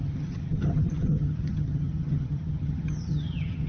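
Steady low rumble of a vehicle rolling slowly, with a bird's whistle sliding down in pitch near the end and a short high chirp about a second in.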